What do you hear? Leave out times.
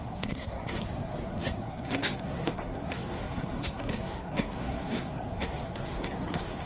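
Person eating: chewing, with scattered short clicks and scrapes of a plastic fork against takeout containers, over a steady low background hum.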